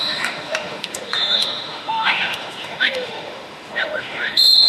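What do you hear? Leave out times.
Referee's whistle blown several times.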